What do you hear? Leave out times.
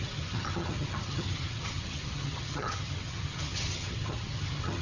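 Bacon frying on a Blackstone flat-top griddle, a steady sizzle of hot grease, with several louder soft knocks and pats at irregular moments as a fish fillet is patted dry with a paper towel on a plastic cutting board.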